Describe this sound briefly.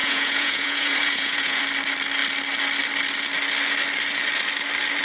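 Magic Bullet blender running steadily, its blades pulverizing dry dog kibble: a constant motor hum under a dense, gritty rattle.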